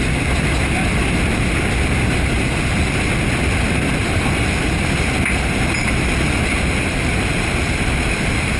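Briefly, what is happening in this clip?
Sailboat under way: a steady rush of water along the hull and wake.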